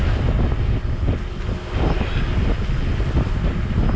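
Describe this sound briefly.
A large engine running steadily with a constant low rumble, and a few short knocks over it.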